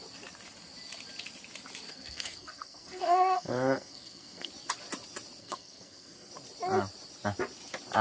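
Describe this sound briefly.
Packaging crinkling and rustling in irregular bursts as it is handled.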